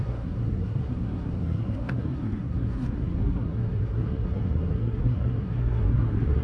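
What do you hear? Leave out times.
Automatic tunnel car wash heard from inside the car's cabin.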